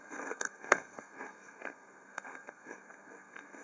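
Crunching of Takis Fuego rolled tortilla chips being bitten and chewed: two sharp crunches about half a second and a second in, then a run of smaller crackles.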